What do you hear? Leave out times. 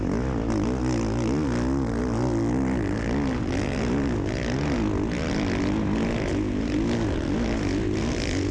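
Motocross bike engine ridden hard, its pitch rising and falling over and over with throttle and gear changes.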